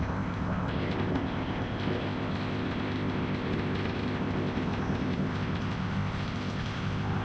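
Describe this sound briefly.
Geiger HPD20 electric motor driving the trike's pusher propeller in flight, a steady loud propeller drone with a faint high motor whine, mixed with wind rush.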